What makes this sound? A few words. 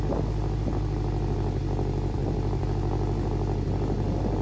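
car engine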